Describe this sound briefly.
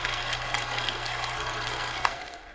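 Small food processor's motor running steadily as it chops basil, pine nuts, Parmesan and garlic into pesto.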